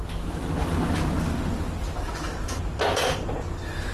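Steady low hum in a small room, with one brief loud noise about three seconds in.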